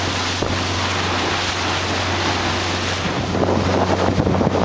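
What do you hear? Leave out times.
Small motor boat running steadily under way, a low engine hum under water rushing past the hull and wind buffeting the microphone.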